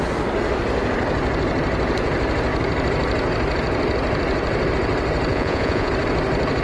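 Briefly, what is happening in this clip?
Vehicle engines running steadily at idle.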